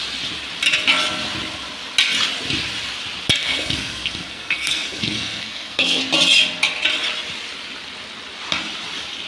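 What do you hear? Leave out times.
Potatoes, parwal (pointed gourd) and masala sizzling in oil in a pot while a spatula stirs them.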